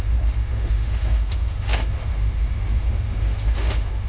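Steady low rumble of a moving express train, heard inside a sleeper coach, with a couple of short clicks about two and four seconds in.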